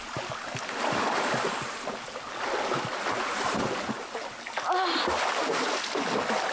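Water splashing and sloshing as a person swims through a shallow stream pool. The rush of flowing stream water runs underneath, and a short voice-like sound comes about five seconds in.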